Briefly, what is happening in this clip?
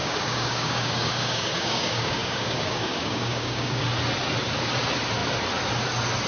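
Several O-gauge model trains running on a three-rail Lionel layout: a steady rolling rumble and whir of wheels on metal track, with a low hum that swells and fades.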